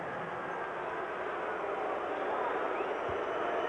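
Basketball arena crowd cheering, a steady even din.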